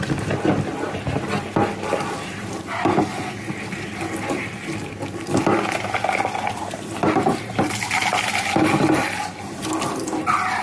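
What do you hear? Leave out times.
A clear plastic cup being washed in a stainless steel sink: irregular knocks and clatters of plastic on steel, with scrubbing and sloshing.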